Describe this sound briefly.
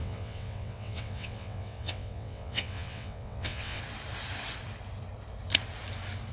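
Sweet potato vines and leaves rustling as they are pulled through and gathered, with about five sharp snips of hand pruners cutting the vines, over a steady low hum.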